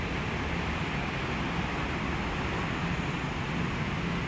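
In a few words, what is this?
monorail train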